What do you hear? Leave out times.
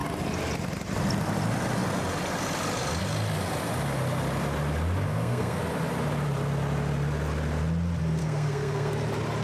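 Pagani Zonda F's Mercedes-AMG V12 idling.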